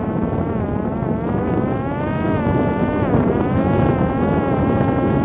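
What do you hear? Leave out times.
Electric pusher motor and propeller of a Parrot Disco fixed-wing drone buzzing, its pitch wavering up and down continually as the throttle and airspeed change, over a steady rushing noise.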